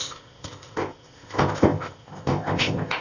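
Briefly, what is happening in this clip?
Knocking, clunking and rattling of a heavy interior part being worked loose and pulled out of a stripped car body, in a string of uneven bangs and scrapes.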